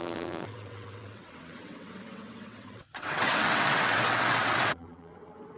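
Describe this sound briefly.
Several short clips of big V12 tank engines fitted in cars, cut one after another.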